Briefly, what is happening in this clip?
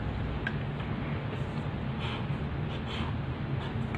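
Pen drawing on lined notebook paper: a few faint scratching strokes as lines are drawn, over a faint steady low hum.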